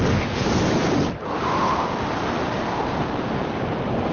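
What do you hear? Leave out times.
Airflow buffeting the camera microphone as a parachute opens: loud, rough wind rush.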